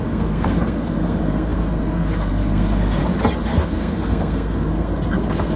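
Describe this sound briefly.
JCB 3DX backhoe loader's diesel engine running steadily under load as the backhoe digs into a dirt and rock bank, with a few sharp knocks and clatters of the bucket and loosened rock.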